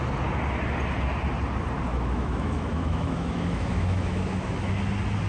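Steady low rumble of road traffic, with a vehicle engine's hum that wavers slightly in pitch.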